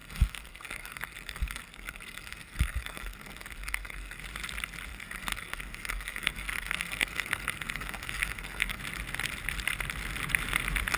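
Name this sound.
skis on snow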